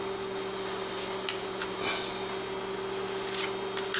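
A plastic gift card scraping solder paste across a thin metal solder stencil, with a steady electrical hum throughout. Two sharp clicks, the louder one near the end.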